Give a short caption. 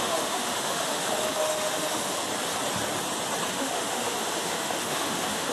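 River rapids rushing over rocks, a steady, unbroken sound of fast water.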